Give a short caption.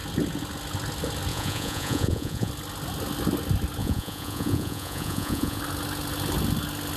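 VST Mitsubishi Shakti 22 hp tractor's diesel engine running steadily while pulling a seed drill.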